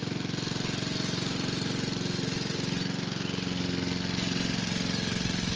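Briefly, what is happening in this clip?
Vintage Goodall walk-behind lawn mower with a 3 HP four-stroke Briggs & Stratton engine running steadily under load as it cuts long grass.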